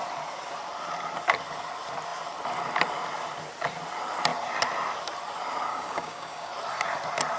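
Large-scale garden model train running on outdoor track: a steady whirr of wheels and motor, with sharp clicks now and then.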